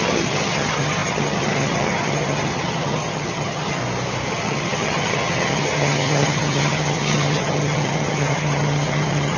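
Steady rush of wind and sea with a low, steady engine hum underneath, typical of a ship under way; the hum grows a little stronger about halfway through.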